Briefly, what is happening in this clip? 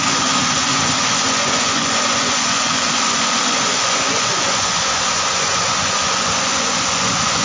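A steady mechanical hum over a constant hiss, with a thin high tone held throughout.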